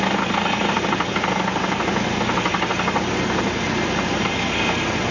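Cessna 172's piston engine running steadily, heard from inside the cabin along with airframe and wind noise as the plane rolls down the runway.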